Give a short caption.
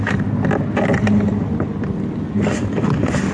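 Plastic interior kick panel being pushed and pressed into place by hand: a scatter of light clicks and scrapes.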